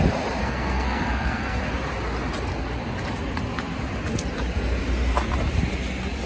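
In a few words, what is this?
motor vehicle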